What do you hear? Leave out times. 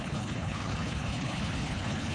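Ocean surf breaking and washing onto a sandy beach as a steady rumbling wash, with wind buffeting the phone microphone.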